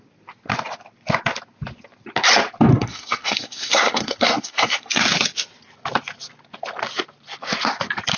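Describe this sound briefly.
Packaging being torn and crinkled by hand as a sealed box of football trading cards is opened.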